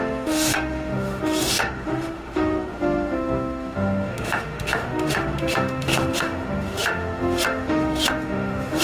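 Chef's knife slicing a carrot on a wooden cutting board: a few sharp knocks at first, then a steady run of about two cuts a second from about halfway.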